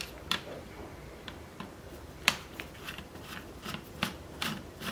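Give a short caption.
A small hand screwdriver working screws out of a plastic radio casing and circuit board: irregular sharp clicks and ticks of metal on screw heads and plastic.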